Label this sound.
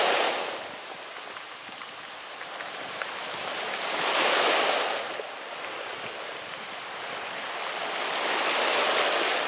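sea waves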